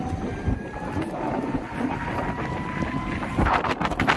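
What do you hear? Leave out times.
Wind buffeting the microphone over road traffic noise, with a motor vehicle's engine tone rising slowly.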